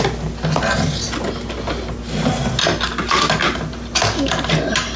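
Hard plastic toy robot parts clicking and clattering as they are handled and fitted together, in irregular taps and knocks, the loudest about three and a half seconds in.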